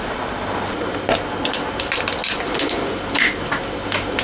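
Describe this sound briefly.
Sharp snaps of a chocolate bar being broken into pieces.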